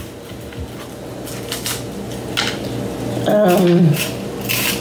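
A small knife scraping seeds and stringy flesh out of a halved squash: a run of short, wet scrapes that starts about one and a half seconds in. A brief murmur of voice comes about three and a half seconds in.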